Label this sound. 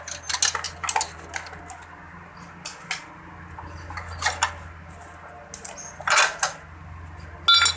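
impact wrench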